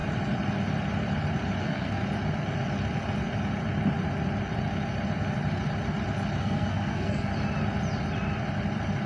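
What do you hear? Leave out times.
A steady, low engine drone from machinery running at idle, unchanging throughout, with a few faint ticks here and there.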